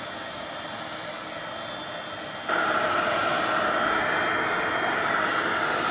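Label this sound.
heat gun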